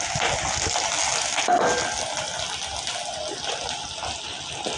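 Chopped onions sizzling in hot oil in a steel kadai on a gas stove, a steady hiss. A few sharp clicks sound over it, and the loudest, about one and a half seconds in, is a clink with a brief ring.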